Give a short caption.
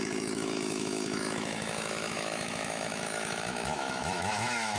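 Stihl chainsaw running at a steady high speed, as in a long rip cut along a log to saw out boards.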